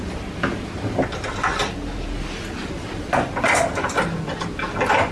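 Several short knocks and scraping rustles of handling on a grooming table, the loudest cluster a little past halfway and another near the end.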